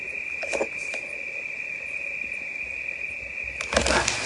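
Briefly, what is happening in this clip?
Crickets trilling steadily at one high pitch.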